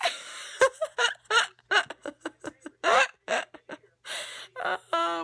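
A girl laughing in short, breathy bursts, with gasping breaths in between.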